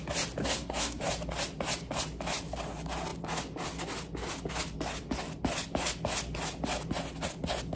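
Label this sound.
shoe brush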